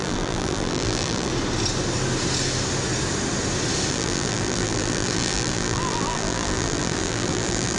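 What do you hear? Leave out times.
Steady, loud machinery rumble and hiss with a low hum, the running noise of heavy equipment in the turbine hall.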